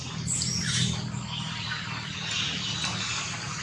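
Outdoor ambience of insects chirring steadily, with a few quick high falling calls about half a second to a second in.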